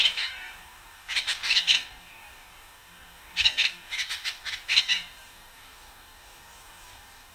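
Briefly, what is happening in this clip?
Acorn woodpecker calling in about eight short bursts of rapidly repeated notes, separated by pauses, over a steady background hiss.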